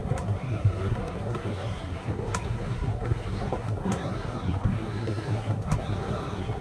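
Boat engine running at slow trolling speed: a steady low hum with water and wind noise over it.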